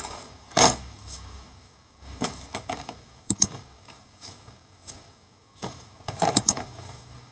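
Small cardboard toy boxes being handled and set down on a plastic baseplate: scattered sharp taps and knocks, with a quick double click about three and a half seconds in and another about six and a half seconds in, and light rustling near the start.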